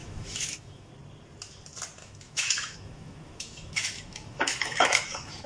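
Eggshells cracked against the rim of a glass bowl and broken open by hand: a handful of short, sharp cracks and clicks, the sharpest near the end.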